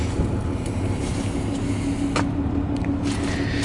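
Steady low rumble of the Grand Caravan's 3.6-litre V6 idling, heard from the open rear hatch. A faint steady hum joins about one and a half seconds in, and a couple of light clicks sound near the middle and the end.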